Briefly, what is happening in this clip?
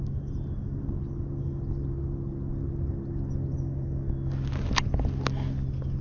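A steady low hum runs throughout.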